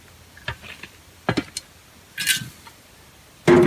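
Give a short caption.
Dry branches and yard debris handled and dropped into a wheelbarrow: a few knocks and a short rustle.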